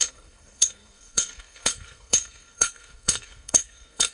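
Sharp metallic knocks, nine in a steady rhythm of about two a second, struck at a metal fitting while lengths of black plastic water pipe are being joined.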